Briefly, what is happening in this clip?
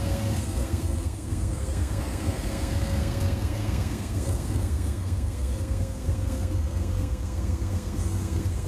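Ashok Leyland bus's diesel engine and road noise on the move: a steady, loud low rumble with a faint steady whine and hiss above it.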